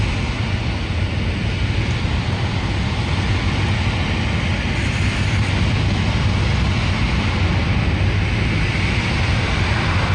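A train running with a steady low rumble and hiss. A brighter hiss comes in near the end.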